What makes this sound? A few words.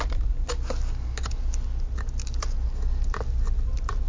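screwdriver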